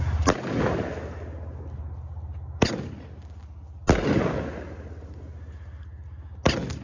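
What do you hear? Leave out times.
A 'Tannerite' consumer firework cake, Unsafe and Insane, firing shot after shot. Each shell goes up with a sharp launch crack.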